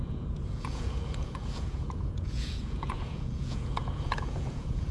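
Fishing reel being worked as a lure is retrieved: scattered small mechanical clicks and ticks over a steady low rumble.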